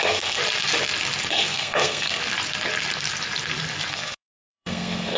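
Sliced onions and bay leaves frying in hot mustard oil in a metal kadai, a steady sizzle with scraping clicks from a metal spatula stirring against the pan. The sound drops out for about half a second near the end.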